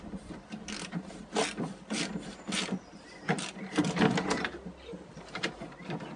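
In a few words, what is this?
hand tools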